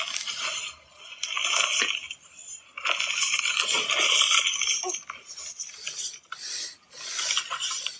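A plastic bag crinkling and rubbing as it is handled close to a phone's microphone, in uneven stretches with light clicks.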